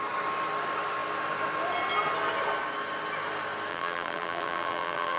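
Large industrial lathe turning a heavy steel shaft: steady whirring machine noise with a constant high whine.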